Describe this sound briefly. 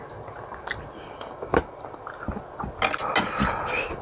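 Close-up eating sounds of tuna kimchi stew.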